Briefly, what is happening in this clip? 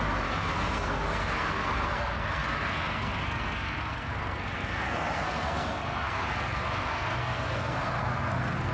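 Honda Civic 1.5-litre turbocharged four-cylinder idling steadily through a muffler-deleted dual exhaust.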